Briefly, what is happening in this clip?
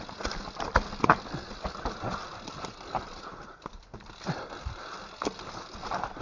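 Mountain bike rattling down a rough dirt singletrack: tyres rolling over stones and roots with a stream of knocks and rattles from the frame and components.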